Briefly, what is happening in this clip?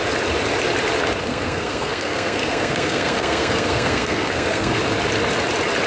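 Heavy rain falling steadily on a metal roof.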